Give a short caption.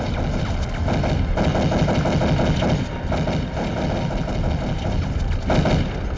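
Automatic gunfire from several assault rifles, in rapid bursts that come again and again.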